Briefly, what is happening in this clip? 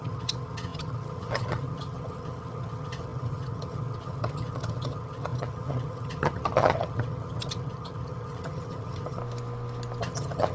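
Irregular light clicks and taps of a screwdriver and small metal parts against a disassembled Autolite 1100 carburetor body and a plastic parts tray as the float bowl top screws are backed out, with a quick flurry of clicks late on. A steady low hum runs underneath.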